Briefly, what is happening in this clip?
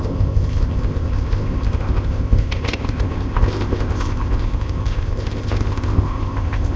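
Mountain bike rolling over dry grass and gravel, with a steady low rumble of wind on the microphone.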